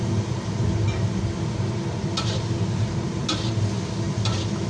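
Metal spatula scraping and knocking against a steel wok as pork and celery are stir-fried, about five sharp clanks roughly a second apart over steady sizzling.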